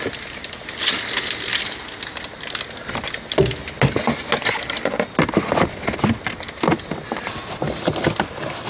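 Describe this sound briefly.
Irregular clicks, knocks and rustling of plastic trim under a car's dashboard being handled and fitted back in place.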